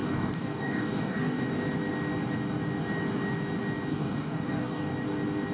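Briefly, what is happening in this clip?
Cabin noise inside a Boeing 747-400 climbing after takeoff: a loud steady roar of the jet engines and rushing air, with a steady whine and hum running through it.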